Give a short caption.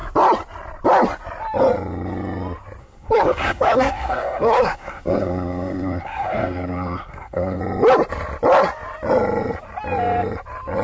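Kangal shepherd dog barking at strangers.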